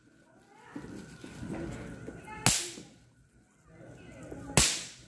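Two sharp cracks of bang snaps (pop-pops) bursting on a tiled floor, about two seconds apart, one near the middle and one near the end.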